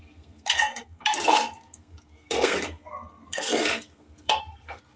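Steel spoon stirring wet chopped brinjal in an aluminium pressure cooker, scraping against the pot in about five separate strokes.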